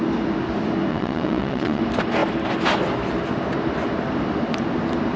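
A machine running steadily, a continuous hum with a constant low tone, with a few sharp clicks scattered through it.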